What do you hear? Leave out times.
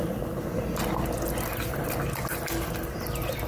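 Rice being stirred in water in a stainless steel pot with a silicone spatula: faint watery swishing.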